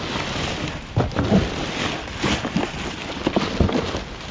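Clear plastic sheeting crinkling and rustling as a gloved hand digs through it, with scattered small knocks from debris being shifted.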